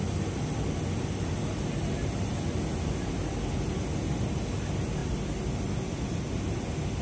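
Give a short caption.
Steady industrial noise on a yarn-dyeing floor: machinery and ventilation running with a constant hiss and a faint hum.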